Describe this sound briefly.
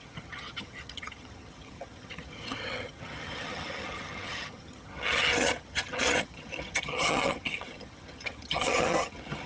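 A person slurping instant ramen noodles from a cup, with quieter chewing between slurps.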